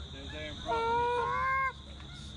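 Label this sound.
shotgun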